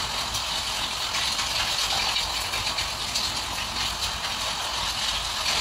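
Watercolour brush dragging across rough 300 g/m² paper: a faint, uneven scratchy hiss as the strokes are laid down.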